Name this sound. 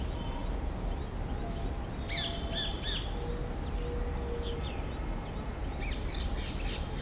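bird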